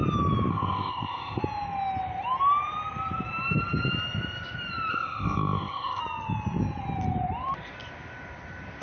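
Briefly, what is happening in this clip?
An emergency-vehicle siren wailing.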